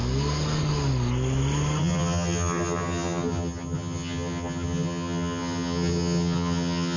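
Racing jet ski engine running hard, its pitch rising and falling with the throttle. It drops away briefly midway, then climbs back, over the hiss of water and spray rushing past the hull.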